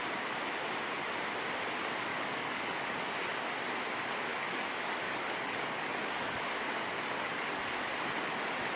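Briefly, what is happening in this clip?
Mountain stream running over rocks and shallow rapids, a steady rush of water.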